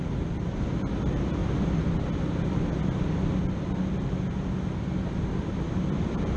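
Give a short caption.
A four-wheel-drive vehicle's engine running steadily under an even wash of low noise.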